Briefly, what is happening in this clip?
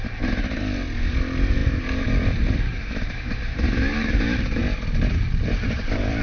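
Off-road dirt bike engine heard from on board, revving up and falling back again and again as the rider accelerates and backs off along a rough trail.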